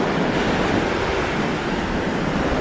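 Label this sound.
ocean surf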